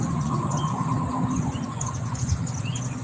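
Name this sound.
goat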